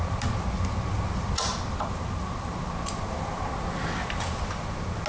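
A few light metallic clicks and ticks as a rotary table on a milling machine is turned by hand, the sharpest about one and a half seconds in and another near the end, over a faint steady hum.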